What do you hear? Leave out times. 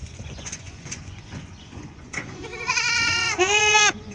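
Goats bleating on and off, about a dozen calls, some long and quavering, often two or three in quick succession.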